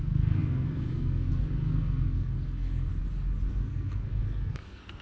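A loud, steady low rumble that cuts off suddenly with a click near the end.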